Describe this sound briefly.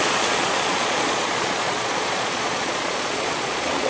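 Ocean surf breaking on the shore.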